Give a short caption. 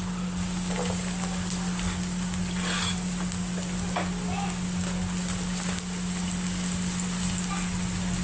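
Minced garlic and sliced onion sizzling steadily in oil in a non-stick frying pan, with a spatula stirring and scraping, giving scattered light clicks. A steady low hum runs underneath.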